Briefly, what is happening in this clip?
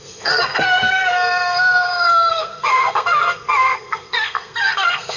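Chicken calling.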